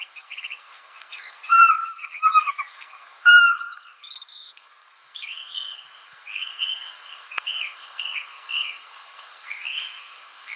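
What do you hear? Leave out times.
Small owl calling with short whistled notes.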